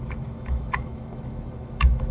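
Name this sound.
mouse click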